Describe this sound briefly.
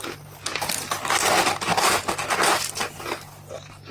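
Close-up crunching and chewing of hard frozen buckwheat ice chunks.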